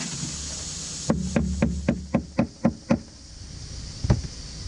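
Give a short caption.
Hands-on roof repair on asphalt shingles.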